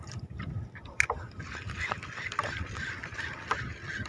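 Seawater slapping and sloshing against the hull of a small outrigger boat, with wind on the microphone. Several sharp clicks and knocks from handling gear come through at intervals.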